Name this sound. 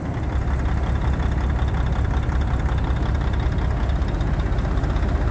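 diesel engine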